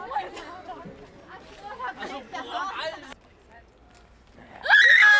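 Passers-by talking and laughing, then a short, loud, high-pitched scream near the end, rising sharply at its start.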